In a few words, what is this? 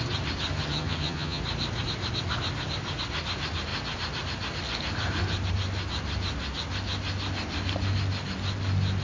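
finger on touchscreen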